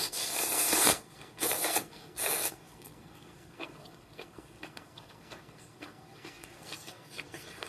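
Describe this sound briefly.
A person slurping ramen noodles in a run of quick sucking slurps.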